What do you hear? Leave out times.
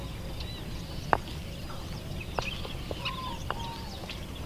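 Small birds chirping again and again, with hens clucking now and then, over a low steady rumble.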